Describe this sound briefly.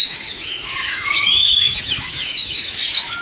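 A flock of caged parrots and parakeets squawking and chirping without pause, many short, shrill calls overlapping.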